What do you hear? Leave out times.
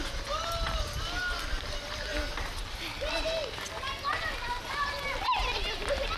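Children's voices calling and shouting in short high-pitched cries while they run alongside, with the patter of running feet and a low wind rumble on the microphone.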